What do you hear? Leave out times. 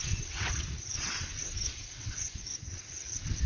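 Insects chirping in a grassy field.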